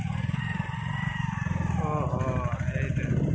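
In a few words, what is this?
motorcycle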